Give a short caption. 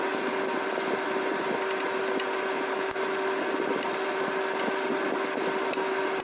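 Scattered light metallic clicks and taps of hand tools working the tie rod end nut and cotter pin on a car's rear suspension knuckle, over a steady hum.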